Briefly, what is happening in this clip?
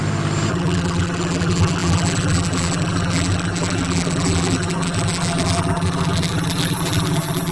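Farm stock diesel pulling tractor running hard at full throttle under load on the sled.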